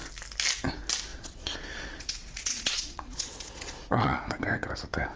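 Dried salted smelt being torn open by hand: dry crackling and tearing of the stiff skin and flesh as the fish is pulled apart.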